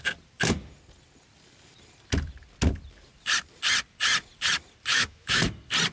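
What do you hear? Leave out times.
A string of short scuffing knocks with a dull low thump in some, on the roof where the caulked conduit flashing is being pressed down.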